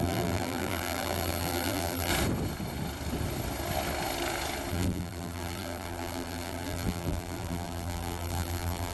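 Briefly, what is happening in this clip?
Agusta A109E Power twin-turbine helicopter running on the ground with its main rotor turning: a steady high turbine whine over the rotor and engine noise.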